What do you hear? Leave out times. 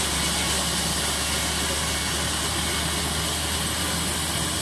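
Sawmill circular saw running steadily, a loud, even machine drone with no breaks.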